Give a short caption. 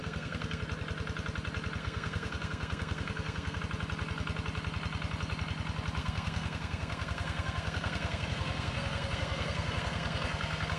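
Kubota two-wheel hand tractor's single-cylinder diesel engine running steadily under load while plowing a flooded rice paddy.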